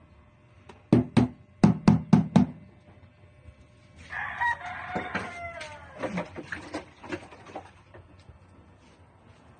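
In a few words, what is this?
rubber mallet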